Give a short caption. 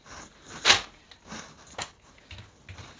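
Light knocks and clicks of kitchen handling, dishes and utensils being picked up and set down.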